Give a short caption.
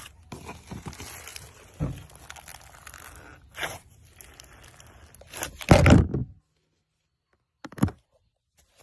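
White slime coated in rainbow sprinkles and small beads being squeezed, stretched and pulled apart by a gloved hand.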